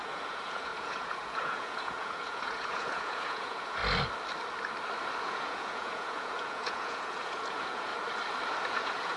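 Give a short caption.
River rapids rushing, growing gradually louder as the kayak draws near the white water.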